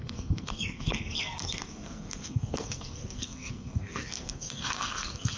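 Outdoor yard ambience: a steady high hiss with scattered sharp clicks and taps, the loudest about half a second in, and a few faint chirps.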